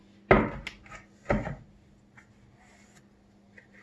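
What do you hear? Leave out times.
Meringue being scraped from a plastic bowl into a plastic piping bag.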